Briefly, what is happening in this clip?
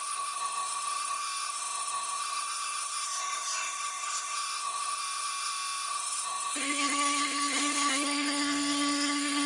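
CNC router spindle cutting 2 mm FR4 fibreglass (GFK) sheet with a 2 mm diamond-cut cutter at about 20,000 rpm, with dust extraction running: a steady high whine over hiss.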